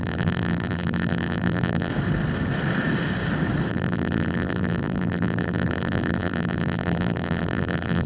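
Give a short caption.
Microlight aircraft engine and propeller running steadily in flight.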